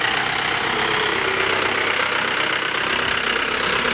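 Jeep engine running steadily, an even, unchanging engine and road noise over a low hum.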